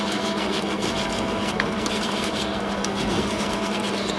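Toothbrush bristles scrubbing a greasy knurled steel nut under a thin trickle of running tap water: fast, fine scratching over the steady splash of water, with a low steady hum behind.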